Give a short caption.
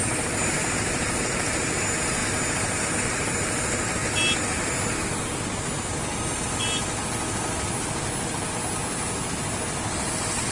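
Heavy diesel road-building machinery running steadily: dump trucks and a Vögele Super 2100 asphalt paver laying asphalt.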